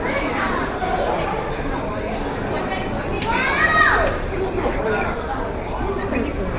Xujiahui, Shanghai - soundwalk
Through the underground passage to the subway station, Voice message broadcasting station, In the subway station platform, Crowd, Binaural recording, Zoom H6+ Soundman OKM II
Shanghai, China